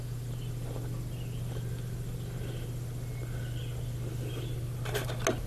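Outdoor ambience: a steady low hum with faint insect and bird calls, and one sharp click shortly before the end.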